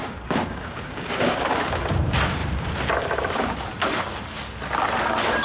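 Ice cubes and plastic bags handled in a hurry: a string of irregular crunches, knocks and crinkles as ice is packed by hand.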